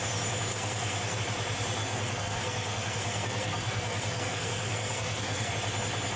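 861D hot air rework station blowing hot air at 250 °C on airflow setting 50, a steady low hum with an even airy hiss, as it reflows the solder on a chip socket's pins.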